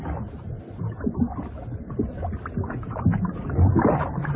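Water swishing and sloshing as a sea snake swims through it, with irregular small splashes over a low rumble, louder about three and a half seconds in.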